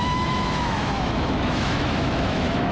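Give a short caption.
FPV racing drone's motors and propellers whining, the pitch wavering up and down with the throttle, over the engine and tyre noise of an autocross buggy racing on the dirt track.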